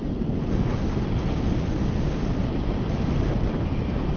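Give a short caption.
Wind from the airflow of a paraglider in flight buffeting the camera's microphone.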